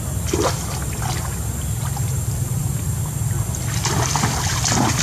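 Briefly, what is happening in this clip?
Macaques thrashing and splashing in a shallow muddy stream, in two bouts.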